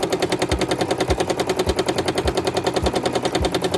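Domestic sewing machine stitching steadily at speed during free-motion quilting with a hopping foot: a rapid, even stitch-by-stitch rhythm, with a low knock about twice a second beneath it.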